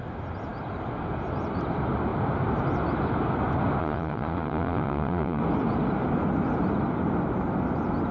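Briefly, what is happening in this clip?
Jet engines of an Airbus A330-200F freighter during its landing roll.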